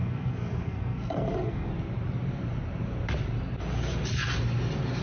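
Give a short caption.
Hands moving cornstarch-coated raw potato strips about on a baking tray: a few light knocks and scrapes.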